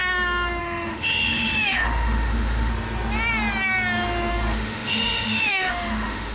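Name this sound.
cat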